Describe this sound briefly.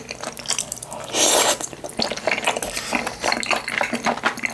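Close-miked eating sounds of spicy tteokbokki: chewy rice cakes slurped up out of thick sauce and chewed with wet, sticky smacking.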